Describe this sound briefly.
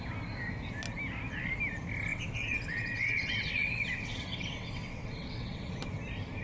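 Springtime dawn chorus: many songbirds singing and chirping at once, overlapping calls with no pauses.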